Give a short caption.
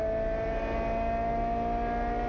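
Mazda Miata NA8 race car's 1.8-litre four-cylinder engine heard from inside the stripped cockpit, under load.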